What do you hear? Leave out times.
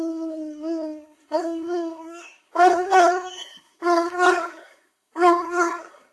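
Coonhound baying.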